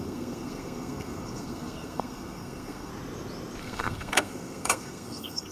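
Outdoor background with scattered small bird chirps. A short cluster of sharp clicks and knocks comes about three and a half seconds in, the loudest two a moment apart.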